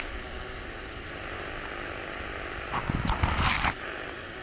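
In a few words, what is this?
rustling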